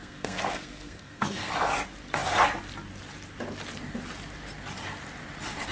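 Spatula stirring pasta in a frying pan: a few short, soft scraping strokes, the loudest about two and a half seconds in, over a faint steady hum.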